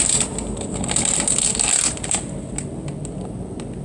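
Clear plastic wrappers of tea sachets crinkling as they are handled, in two spells: a short one at the start and a longer one of about a second, ending about two seconds in.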